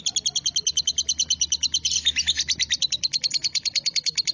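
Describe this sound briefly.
Masked lovebird giving a long, unbroken ngekek.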